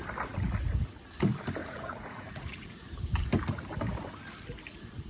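Double-bladed kayak paddle dipping and pulling through calm water, with a sudden splash-stroke about every two seconds and a low wash of water and light wind between.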